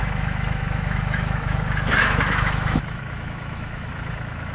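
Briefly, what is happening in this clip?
Small red compact tractor engine running steadily under way.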